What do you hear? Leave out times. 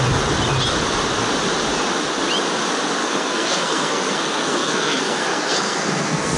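Steady rush of a fast river's current.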